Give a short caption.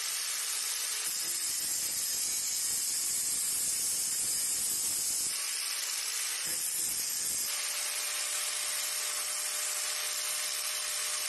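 Electric angle grinder running with a high hiss, its disc grinding a titanium block in three passes.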